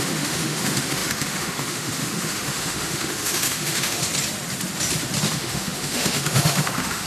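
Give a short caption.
Miniature railway passenger train running along its track, heard from aboard a carriage: a steady clatter and rattle of wheels on rail.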